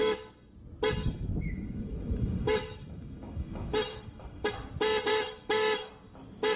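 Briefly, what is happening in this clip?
MOCC dual motorcycle horn, both the high and the low horn now wired, sounding in about ten short honks, some spaced apart and some in quick runs. Both horns of the high-low pair are connected, so it gives its full two-tone sound rather than the thin sound of a single horn.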